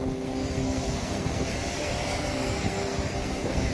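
Ocean surf breaking on a rocky shore, a steady rushing noise with wind on the microphone, and a faint low drone that comes and goes over it.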